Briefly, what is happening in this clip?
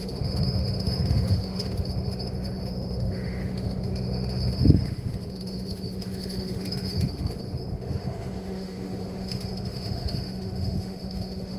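Steady outdoor drone: a low machine-like hum with a thin insect-like buzz above it.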